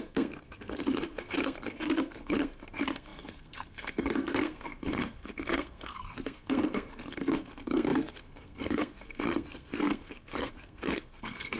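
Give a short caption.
A mouthful of ice being chewed.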